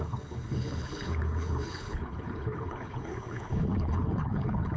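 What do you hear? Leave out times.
Scuba regulator breathing heard underwater.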